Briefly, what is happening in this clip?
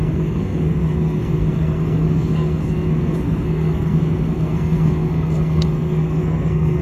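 Airliner cabin noise while taxiing onto the runway: the engines run at low, steady power, making an even hum with a steady low drone. There is no rise in pitch or loudness, so the takeoff roll has not begun.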